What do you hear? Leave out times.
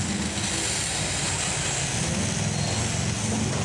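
Aerosol spray can hissing steadily as it sprays white artificial snow onto a die-cast toy car, over a low steady rumble.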